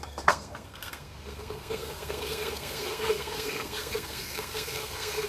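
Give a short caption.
Metal ladle stirring and scraping spice masala frying in oil in a kadhai.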